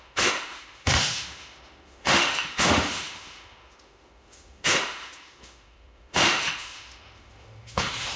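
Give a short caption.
About eleven gunshots at irregular intervals, each a sharp crack with a short echo trailing off after it.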